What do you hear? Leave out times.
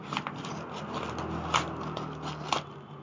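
Courier mailer bag and paper wrapping being cut with scissors, torn open and handled: irregular crinkling and rustling with frequent sharp crackles.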